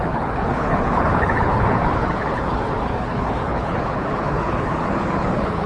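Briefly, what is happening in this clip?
Airbus A340-600's four Rolls-Royce Trent 500 turbofans running at low taxi power as the airliner rolls along the taxiway.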